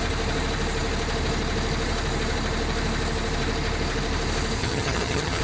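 Heavy vehicle engines idling steadily, a low rumble with a constant hum running through it.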